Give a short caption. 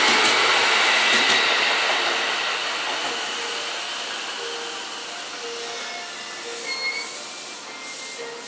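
Seibu 2000-series electric commuter train pulling away from a station.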